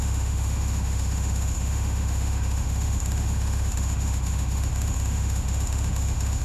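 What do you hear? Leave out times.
Car engine idling steadily close by: a loud, even low rumble with a thin high whine over it.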